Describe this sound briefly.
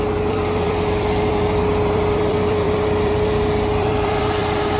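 Kubota Dynamax ER470 combine harvester's diesel engine running steadily.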